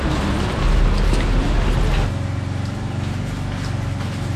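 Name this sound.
door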